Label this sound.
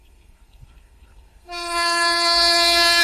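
train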